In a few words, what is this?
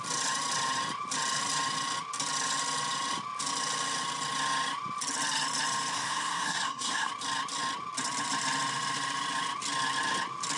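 wood lathe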